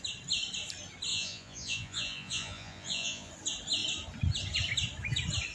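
Birds chirping: a steady run of short, high chirps, about three or four a second.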